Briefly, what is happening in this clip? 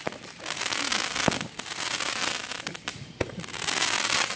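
A consumer firework cake firing shot after shot.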